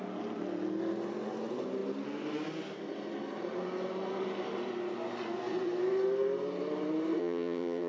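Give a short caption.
Endurance race cars, prototypes and a GT car, running on the circuit and accelerating away.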